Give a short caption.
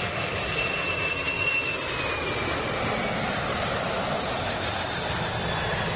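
Boeing 747-400 airliner's four turbofan engines on final approach to land, a steady loud jet rush.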